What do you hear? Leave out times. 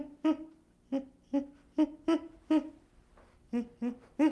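Chimpanzee calling.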